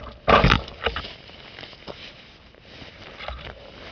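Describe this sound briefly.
Mountain bike rolling on a gravel road with wind rumbling on the camera microphone as the bike slows to a stop.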